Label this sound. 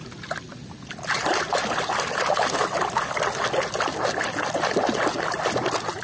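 water splashing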